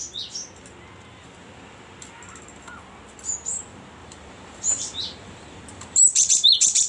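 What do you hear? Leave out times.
Cinereous tit (gelatik batu) singing.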